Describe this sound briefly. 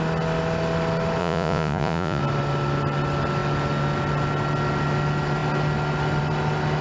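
Open-wheel race car's engine at racing speed, heard from the cockpit with wind rush.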